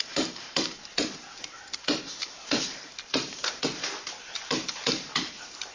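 Stylus pen clicking and tapping on a tablet screen during handwriting: a string of short, sharp, irregular clicks, two or three a second.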